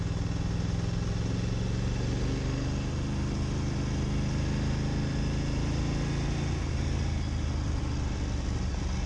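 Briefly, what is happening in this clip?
Ducati Monster 900's air-cooled V-twin running under way at moderate revs, the engine note steady but shifting in pitch a few times.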